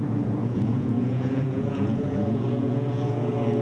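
Sprint car engines running hard at a steady, even pitch as the cars lap a dirt speedway oval. The field runs Holden V6 engines.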